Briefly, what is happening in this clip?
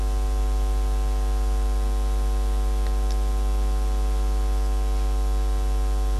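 Steady electrical mains hum with a stack of overtones, unchanging throughout.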